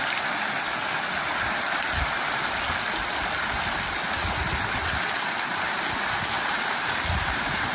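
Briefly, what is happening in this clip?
Small waterfall splashing into a shallow pool: a steady rush of falling water.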